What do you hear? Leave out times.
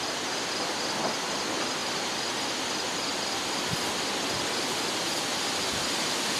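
Outdoor ambience dominated by insects trilling, a steady pulsing high-pitched chorus, over a low background hiss, with a few faint ticks.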